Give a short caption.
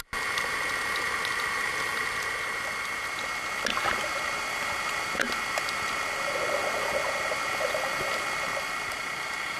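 Steady underwater hiss picked up by a submerged camera.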